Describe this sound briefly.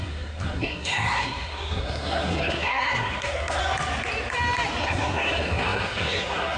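Basketball game in a gym: a ball bouncing on the hardwood floor, short high shoe squeaks and players' and spectators' voices, echoing in the large hall over a steady low hum.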